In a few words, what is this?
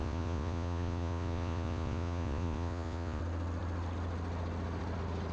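diesel engine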